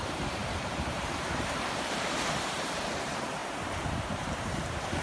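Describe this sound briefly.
Surf breaking and washing up on a sandy shore, with wind buffeting the microphone.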